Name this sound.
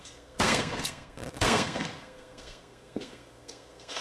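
bang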